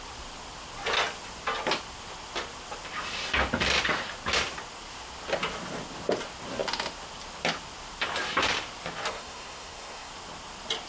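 Scattered clicks, taps and rustles of small plastic connectors and cables being handled as a water-cooling pump's lead is plugged into a PWM splitter cable, with a busier patch of handling about three and a half to four and a half seconds in.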